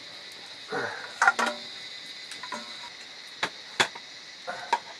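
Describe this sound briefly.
Insects chirping in a steady high-pitched chorus, with scattered sharp clicks and knocks over it.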